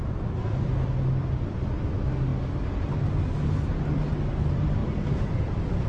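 Steady, loud exhibition-hall background noise: an even din with a low hum that shifts in pitch now and then.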